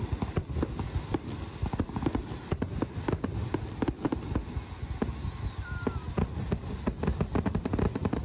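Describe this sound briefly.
Fireworks display.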